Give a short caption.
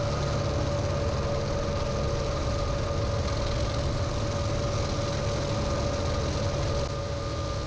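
Kubota M6060 tractor's four-cylinder diesel running steadily under load while driving a sickle bar mower through standing hay, with a steady whine over the engine.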